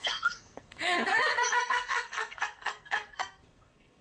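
A woman laughing heartily: a short burst at the start, then from about a second in a long run of quick rhythmic ha-ha pulses that stops shortly before the end.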